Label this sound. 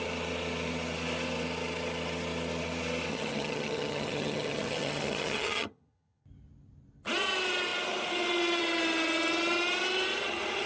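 electric winch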